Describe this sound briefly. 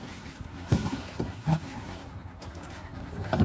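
Knocks, bumps and scrapes of a fish cooler and its lid being handled, over a steady low rumble.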